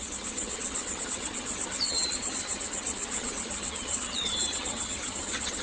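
Crickets chirping in a rapid, even pulsing trill that fades in at the start, with two short falling whistles partway through.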